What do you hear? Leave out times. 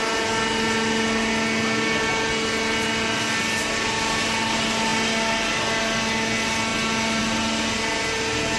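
Hydraulic waste-paper baler's power unit running.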